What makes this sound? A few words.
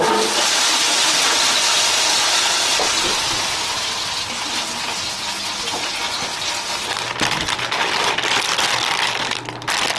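plastic bag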